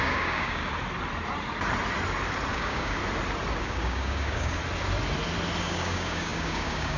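Road traffic: car engines running as cars drive slowly past close by. About five seconds in, one engine note rises and then holds steady.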